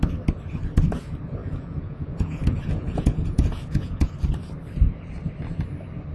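Irregular clicks and light knocks, several a second, from a stylus writing on a pen tablet, over a steady low hum.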